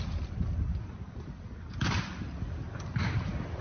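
Two shotgun shots about a second apart, each with a short echo, with fainter sharp clicks at the start.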